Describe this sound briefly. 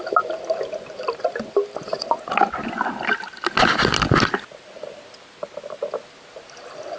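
Underwater gurgling and crackling, muffled through a camera housing, with many small clicks and knocks from a diver handling a speared carp.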